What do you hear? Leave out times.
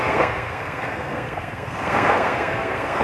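Lake water rushing and splashing along the hull of a moving motorboat, in irregular surges, with wind buffeting the microphone.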